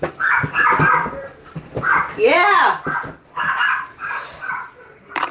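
A dog barking and yapping in short repeated bursts, with one long whine that rises and falls about two and a half seconds in. A couple of sharp knocks come near the end.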